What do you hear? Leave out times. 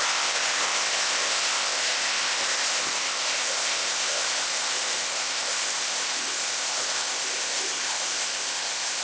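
Rushing water of a mountain stream and its cascades, a steady, even rush that does not let up.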